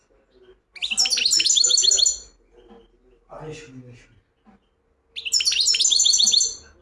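European goldfinch singing: two loud phrases of rapid, twittering trills, each about a second and a half long, the first about half a second in and the second a few seconds later.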